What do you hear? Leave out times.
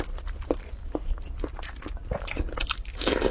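Eating sounds: wet chewing and crunching, with the crackle of shrimp shells being pulled apart by gloved hands and the rustle of plastic gloves. Dense, irregular clicks run throughout.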